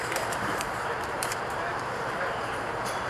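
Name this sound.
background noise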